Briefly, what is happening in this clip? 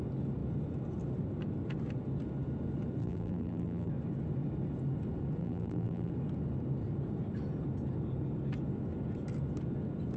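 Steady low drone of a Boeing 787 airliner's cabin in flight, the noise of airflow and engines, with a few faint crackles of foil and plastic wrapping as a meal tray is handled.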